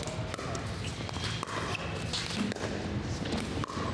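Pickleball rally in a large indoor hall: a series of sharp, irregularly spaced pocks as paddles hit the plastic ball and the ball bounces on the court.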